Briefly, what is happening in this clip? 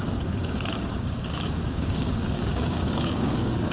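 Many motorcycle engines, mostly big touring bikes, running together as a long column rides past in a steady stream, with frequent short sharp clicks over the dense low engine sound.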